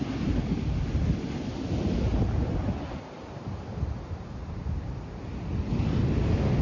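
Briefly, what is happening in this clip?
Heavy shorebreak waves crashing and washing up onto a sand beach, with wind buffeting the microphone.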